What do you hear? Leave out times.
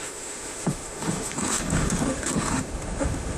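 Honeybees buzzing steadily around an open hive.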